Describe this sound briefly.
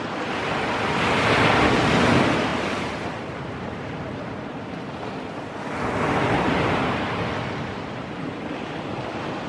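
Sea surf breaking on a beach.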